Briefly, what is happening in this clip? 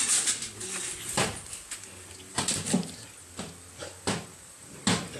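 A chicken repeatedly leaping at its own reflection in a mirror.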